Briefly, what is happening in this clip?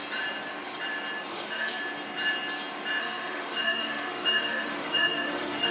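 Amtrak Amfleet passenger coaches rolling slowly past, wheels knocking rhythmically over rail joints, with a steady high whine throughout.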